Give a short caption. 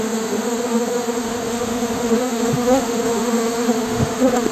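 Uruçu-amarela stingless bees buzzing in numbers over an opened hive, a steady hum.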